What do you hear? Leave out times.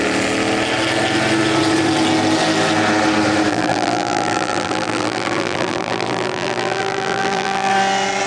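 Formula 5000 open-wheel race cars' V8 engines at racing speed, several cars passing one after another. Their engine notes rise as they accelerate and step through the gears and fall away as each car goes by.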